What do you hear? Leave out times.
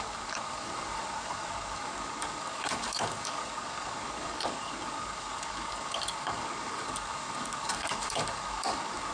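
Silver Reed SK 280 double-bed knitting machine knitting 1x1 rib.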